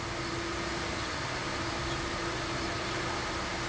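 Steady room noise in a large prayer hall: an even hiss with a faint steady hum underneath.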